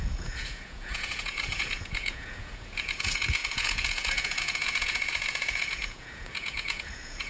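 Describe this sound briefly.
Leaves and brush rustling against the player and camera as they push through undergrowth.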